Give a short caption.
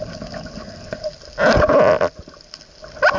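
Underwater sound picked up by a submerged camera: a steady hum and hiss with several loud, brief bubbling knocks.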